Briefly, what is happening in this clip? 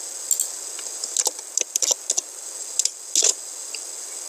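Computer keyboard and mouse clicking.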